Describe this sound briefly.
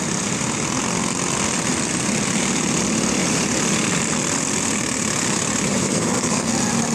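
Several microstock race cars' small engines running hard as the pack laps a short oval, their pitch rising and falling as the cars pass and go round.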